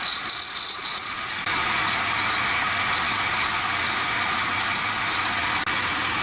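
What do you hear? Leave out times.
Drill press running and drilling through clamped gunmetal connecting-rod brasses.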